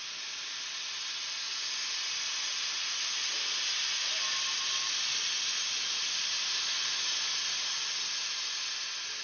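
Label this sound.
steam locomotive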